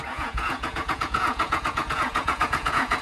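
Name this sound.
car engine starter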